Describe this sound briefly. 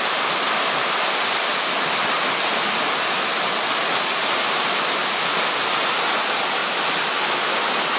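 Heavy hail and rain pelting down on the pavement in a loud, dense, steady hiss, mixed with the rush of runoff along the gutter.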